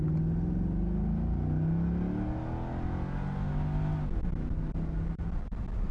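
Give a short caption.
2000 Corvette C5's LS1 V8 at full throttle, its note rising in pitch as the car accelerates hard.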